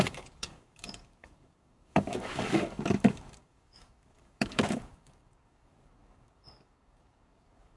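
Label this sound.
potting soil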